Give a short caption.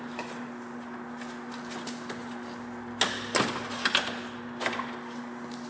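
A plastic grille being fitted into the front end of a Lexus LX570: a scattered series of sharp plastic clicks and knocks as it is pushed against its mounts.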